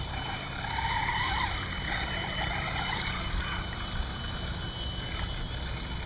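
Traxxas Summit RC crawler driving through shallow creek water: steady splashing and running water, with the faint whine of its electric drivetrain.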